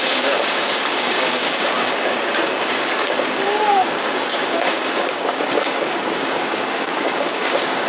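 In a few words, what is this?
boiling water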